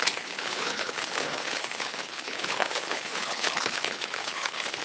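Rain pattering on a tent roof: a steady hiss with many small, quick drop taps.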